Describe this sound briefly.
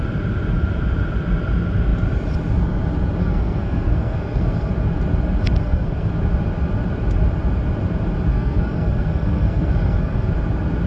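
Steady low rumble inside a stopped car's cabin as it idles.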